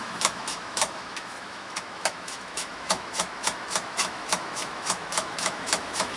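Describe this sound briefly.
Knife chopping on a cutting board, most likely for toast filling.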